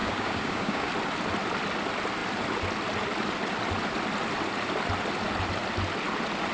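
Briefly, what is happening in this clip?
Small snowmelt creek running over rocks between snow and ice, a steady, even rush of flowing water.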